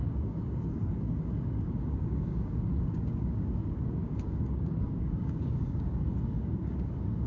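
Cabin noise of a Boeing 737-8 MAX on final approach, heard inside the cabin by the wing: a steady low rumble from its CFM LEAP-1B engines and the airflow past the airframe.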